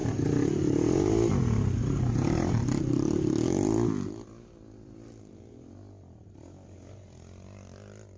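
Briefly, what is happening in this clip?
Off-road motorcycle engine running under heavy throttle, its pitch rising and falling again and again as it revs.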